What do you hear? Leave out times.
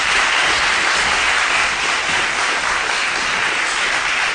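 Concert hall audience applauding steadily.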